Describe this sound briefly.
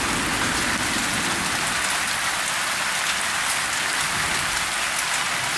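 Steady rain falling on broad leaves, with thunder rolling in.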